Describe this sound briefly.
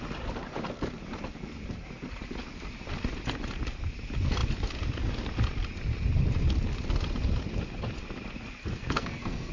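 Electric mountain bike rolling down a rocky trail: tyres crunching over stones and the bike clattering and knocking over rocks in a continuous rough rumble, with a faint steady high whine underneath.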